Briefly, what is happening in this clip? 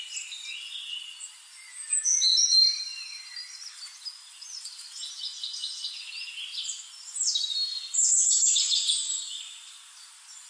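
Songbirds singing: high chirps and trills.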